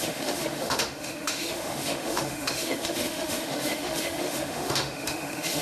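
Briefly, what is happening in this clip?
Metal ladle scraping and clanking against a wok as fried rice is stir-fried and tossed, with sizzling.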